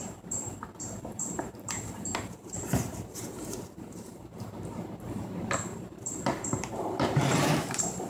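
Silicone spatula stirring thick soap batter in a small stainless steel pot: soft scrapes and light knocks against the metal every half second or so, with a longer stretch of scraping near the end.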